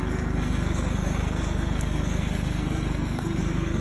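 Tractor engine running steadily while driving, a low, fast, even chugging.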